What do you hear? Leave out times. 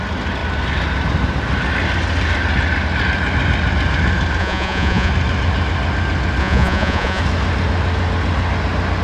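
Union Pacific diesel-electric freight locomotive running as it rolls slowly past.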